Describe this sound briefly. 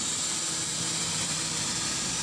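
Street sweeper running steadily: an engine and suction-fan drone with a strong high hiss.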